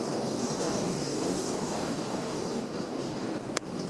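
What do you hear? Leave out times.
Steady rush of wind noise on the microphone, mixed with mountain bike tyres rolling over packed snow on a downhill run.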